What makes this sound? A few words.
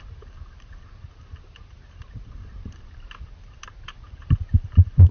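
underwater ambience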